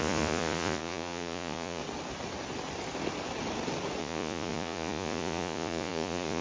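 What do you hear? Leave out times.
Heavy rain pouring steadily onto a dirt path and foliage.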